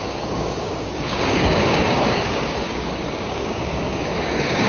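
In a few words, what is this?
waves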